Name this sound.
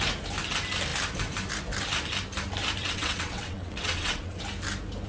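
applause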